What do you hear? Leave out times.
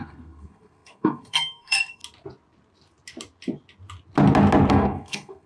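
Knocking on a wooden apartment door.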